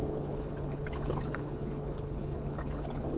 Beersel, Belgique - Barges
Three barges passing by on the Brussels to Charleroi canal.
Beersel, Belgium, 13 August 2016